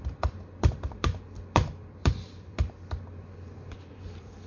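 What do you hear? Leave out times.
Typing on a computer keyboard.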